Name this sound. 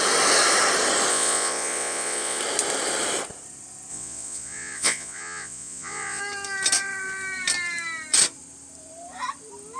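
hiss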